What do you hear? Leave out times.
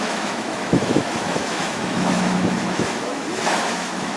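Wind buffeting the microphone over the rush of choppy sea and a boat's wake, with a low engine hum that comes and goes.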